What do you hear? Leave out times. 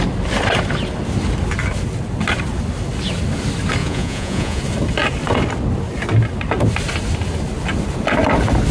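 Empty bottles and cans clinking and knocking against each other as they are handled, in irregular clatters.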